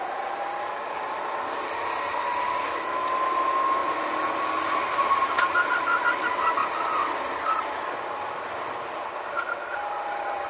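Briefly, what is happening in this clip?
Go-kart engine heard from the driver's seat.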